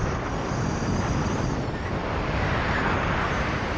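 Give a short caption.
Wind buffeting the camera's microphone as a skydiver descends under an open parachute.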